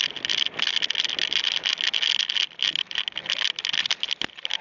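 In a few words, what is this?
mountain bike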